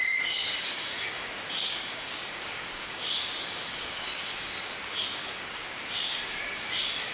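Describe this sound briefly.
Woodland songbirds.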